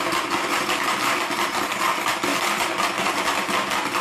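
Rapid plastic clattering of a Hungry Dino marble game: several players hammer the plastic dinosaurs' levers so the heads snap out, with small plastic marbles rattling across the board.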